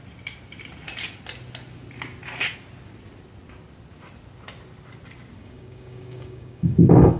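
Metal parts of a stainless-steel door knob lockset clicking and rattling lightly as they are handled, then a louder knock about six and a half seconds in.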